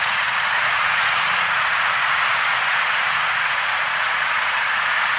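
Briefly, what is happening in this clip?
Steady road traffic noise from dense, slow-moving rush-hour traffic, mostly motorcycles with cars and buses among them.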